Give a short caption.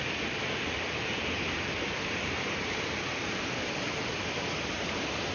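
Small waterfall cascading over rocks into a garden pond: a steady, unbroken rush of water.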